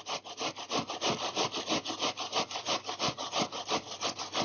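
An onion being grated on the fine side of a metal box grater: a quick, even run of rasping strokes, several a second.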